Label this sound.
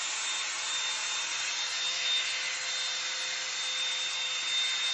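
hair dryer brush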